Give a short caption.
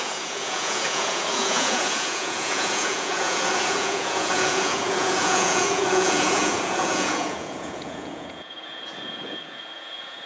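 Freightliner container train hauled by a pair of Class 90 electric locomotives passing at speed: a loud, continuous rumble and clatter of wagon wheels on the rails, with a steady whine.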